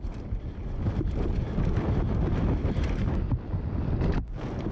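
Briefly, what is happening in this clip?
Wind buffeting the camera's microphone during a fast mountain-bike descent, over the rumble of the tyres on a gravel trail. It is a dense, steady roar that dips briefly now and then.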